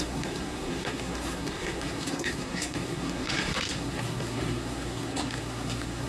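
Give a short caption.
Cat chewing and crunching food taken from chopsticks, with scattered light clicks and small clusters of taps from the chopsticks and the plastic bowl, over a steady low room hum.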